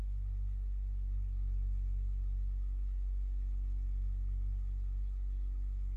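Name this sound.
car exhaust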